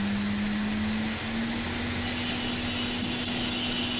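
A hot-air rework station's blower running with a steady hum and hiss, its pitch stepping up slightly about one and a half seconds in, while it heats a MOSFET being reseated on a graphics card.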